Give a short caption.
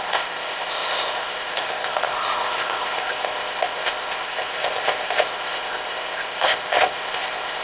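Rubber tire being worked by hand onto the rim of a hammer-tone-painted wheel from a Porter-Cable 7724 portable band saw: close-up rubbing and scuffing with many small sharp clicks and taps.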